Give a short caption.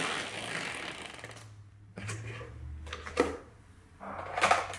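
Kitchen faucet running water over shredded cabbage in a plastic salad spinner basket.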